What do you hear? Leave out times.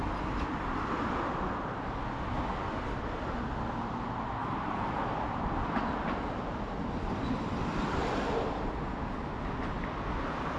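Steady road traffic, with vehicles passing one after another.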